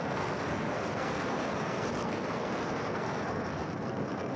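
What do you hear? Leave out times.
Steady wind rushing over the microphone, mixed with the running noise of the moving vehicle the camera rides in.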